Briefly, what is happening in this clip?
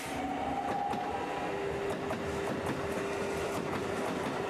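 Keikyu 1000-series four-car electric train passing close and pulling away.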